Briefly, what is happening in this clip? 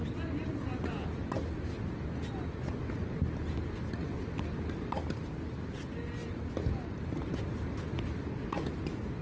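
Tennis ball struck by a racket in a rally of one-handed backhand strokes.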